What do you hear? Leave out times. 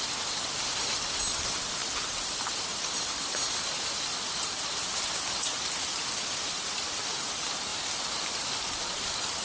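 Steady outdoor nature ambience: an even hiss with light scattered ticks, like rain falling on a surface.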